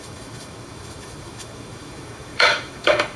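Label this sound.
paintbrush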